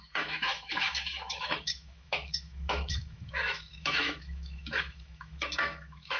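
Spoon stirring thick tomato chutney in a nonstick kadhai, with irregular knocks and scrapes of the spoon against the pan and the wet sauce.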